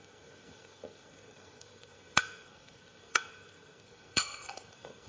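Pasta sautéing in butter in a pan with a faint sizzle while it is stirred, and the metal stirring utensil knocks against the pan three times about a second apart, each knock ringing briefly, the last with a short clatter.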